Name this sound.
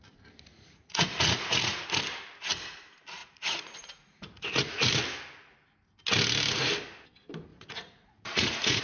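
impact driver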